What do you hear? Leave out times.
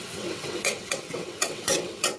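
Metal spoon scraping and tapping against a wok as sliced onions are stir-fried in a little oil until they wilt, over a soft steady sizzle. The scrapes come in quick runs.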